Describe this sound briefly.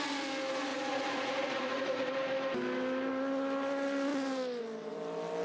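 Sauber Mercedes C11's twin-turbo Mercedes M119 V8 racing past at speed, loud.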